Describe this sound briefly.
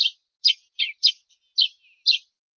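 Male Eurasian tree sparrow singing.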